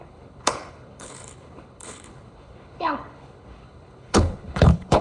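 The recording device is handled close to the microphone. A click is followed by two short rustles, then a brief vocal sound, and near the end three loud knocks in quick succession.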